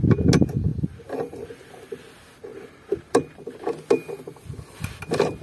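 Socket wrench on a long extension bar turning the battery clamping-plate nut: rapid clicking of the wrench for about the first second, then a few separate sharp metallic clicks and knocks.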